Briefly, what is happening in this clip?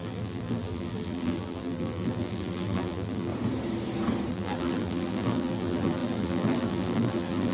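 American Fitness motorized treadmill running, its motor and belt hum growing steadily louder as the speed is stepped up, with scattered short knocks and clicks.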